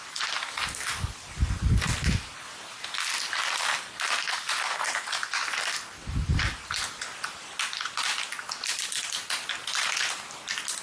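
Plastic wrapper of a Nissin Eggnog Cookies snack packet crinkling irregularly as it is handled and turned over, with a few dull bumps, ending with fingers gripping the top edge to tear it open.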